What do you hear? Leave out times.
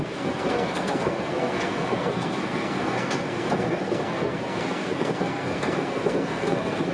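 Sanyo 5000 series electric train running at speed, heard from behind the cab. It is a steady rumble of wheels on rail with occasional rail-joint clicks and a faint steady high whine.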